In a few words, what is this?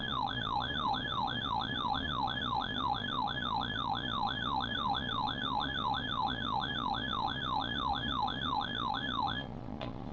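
weather radio alarm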